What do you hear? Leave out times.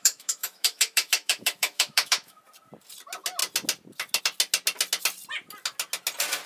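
Bricklaying work.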